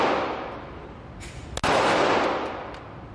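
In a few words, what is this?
pistol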